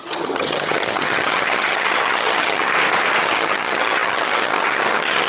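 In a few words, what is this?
applause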